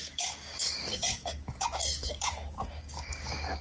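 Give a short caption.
A pit bull chewing on her toy ball: irregular wet crunches and clicks of teeth on the ball, coming in clusters with short pauses. A faint steady low hum runs underneath.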